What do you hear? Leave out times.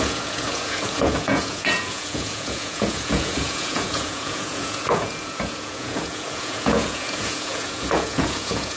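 Lamb pieces in berbere-spiced onion sauce sizzling steadily as they fry in a pot. A wooden spoon stirs them, knocking and scraping against the pot now and then. This is the dry-frying stage, with only drops of water added so the berbere does not burn.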